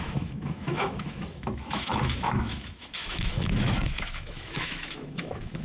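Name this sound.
cattle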